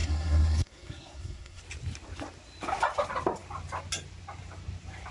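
A loud low rumble that cuts off abruptly about a second in, then hens clucking and squawking amid rustling and knocks as they are grabbed inside a coop. The birds are spent commercial laying hens.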